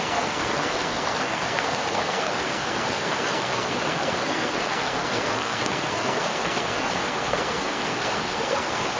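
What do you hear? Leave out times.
Steady rush of a stream's running water, even throughout, with no bird calls.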